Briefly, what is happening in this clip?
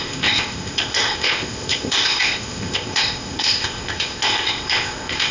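Hand tools working on a connecting-rod bearing cap, heard as a run of small, irregular metallic clicks and clinks.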